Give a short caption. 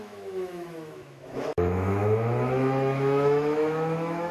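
Mazda MX-5 1.8-litre four-cylinder engine on individual throttle bodies doing full-throttle pulls on a rolling-road dyno.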